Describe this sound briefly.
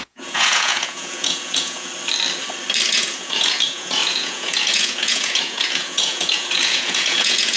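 LEGO bricks and plastic track pieces clicking and clattering in short bursts as a marble run is put together by hand.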